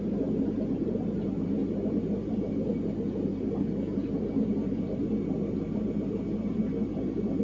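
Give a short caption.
Steady low hum and rush of fish-room aquarium equipment: air pumps driving the tanks' sponge filters, along with water filtration. It stays level with no breaks.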